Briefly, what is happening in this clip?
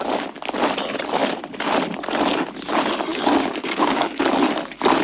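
Crunching footsteps of a column of men marching, an uneven tread of many feet.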